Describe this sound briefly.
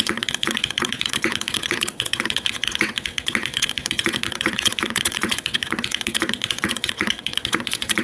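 Steady typing on a HAUS mechanical keyboard with lubed, broken-in Cherry MX Black linear switches on 62 g springs, an aluminium plate and GMK Wild keycaps.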